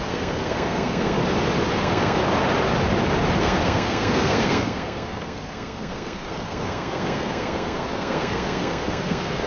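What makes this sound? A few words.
ocean waves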